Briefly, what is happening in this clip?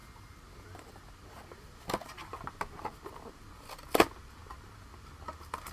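A trading-card box and foil pack being opened and handled: scattered soft clicks and crinkles of cardboard and wrapper.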